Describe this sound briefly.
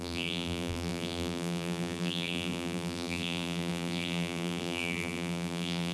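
Outdoor ambience fading in: birds chirping and calling over and over above a steady low background noise.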